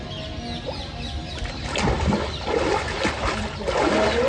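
River water splashing as a man bathes in it, scooping water over his face and dipping his head. The first second and a half is quieter; then come several distinct splashes, louder and fuller near the end.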